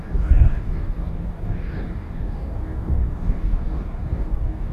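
Birds calling a few times over a low, steady outdoor rumble; the loudest call comes about half a second in.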